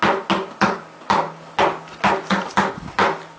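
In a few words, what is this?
knocks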